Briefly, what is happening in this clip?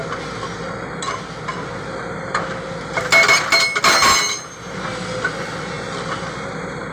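Hydraulic rock breaker on a JCB 220 excavator hammering into rock, a steady mechanical racket over the running machine, with a few louder sharp clanks of steel and stone now and then.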